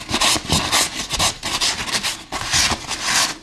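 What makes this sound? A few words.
metal file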